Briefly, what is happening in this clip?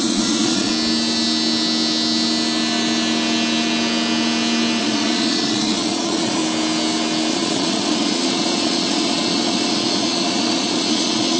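Vacuum cleaner motor running with a Flowbee haircutting attachment on its hose: a steady hum with an airy rush.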